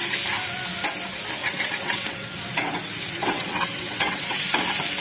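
Chicken roast sizzling in oil on an iron tawa while a metal spatula stirs it, with a steady high hiss and scattered scrapes and clicks of the spatula on the pan. The masala has cooked down to the stage where the oil separates, the sign the roast is done.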